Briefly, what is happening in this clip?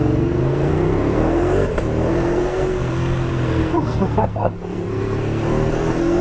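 Sport motorcycle with an SC Project exhaust under hard riding: the engine note climbs in pitch and drops several times as it accelerates and shifts gear with its quick shifter.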